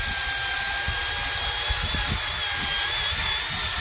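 AC Delco 3-inch cordless rotary polisher running steadily with a high motor whine, its foam pad buffing polish into a boat's gel coat to take out scuffs.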